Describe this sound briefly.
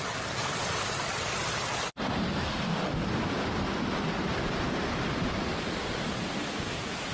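A small mountain stream running over rocks, a steady even rush of water.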